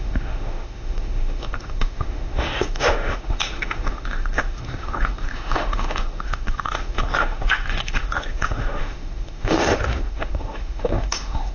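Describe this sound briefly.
Crunching bites and chewing, close to the microphone, of a blue watermelon-shaped treat.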